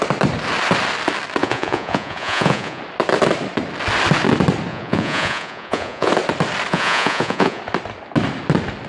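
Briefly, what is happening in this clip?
Fireworks display: aerial shells bursting one after another in a dense run of bangs, with crackling between them.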